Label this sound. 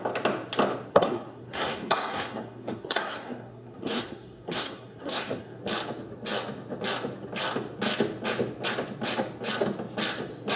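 ratchet wrench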